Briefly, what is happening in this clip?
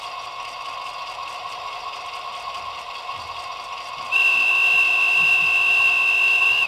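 Sound decoder in an HO-scale model of the SNCF BB 67000-class diesel locomotive BB 67349 plays a steady diesel idling sound through its small speaker.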